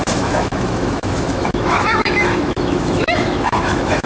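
Boerboel giving short, high-pitched yelps while playing, about two seconds in and again a little after three seconds.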